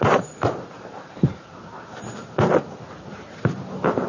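Five or so short, quiet scratchy rasps of silk embroidery thread being pulled through fabric and lace stitches with a needle, as stitches are made one by one by hand.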